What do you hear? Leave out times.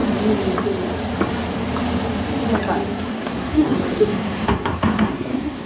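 Chopped onions, green chillies, ginger, tomatoes and tutti frutti sizzling in oil in a frying pan on a gas burner, a steady hiss. Over it, a spoon stirs dosa batter in a glass bowl, with a few light clinks.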